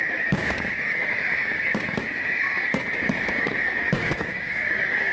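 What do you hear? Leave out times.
Fireworks display: aerial shells bursting in an irregular run of sharp bangs and cracks, about a dozen in close succession, over a constant high hiss.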